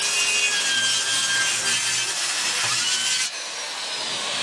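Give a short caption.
Corded circular saw cutting through a sheet of half-inch plywood.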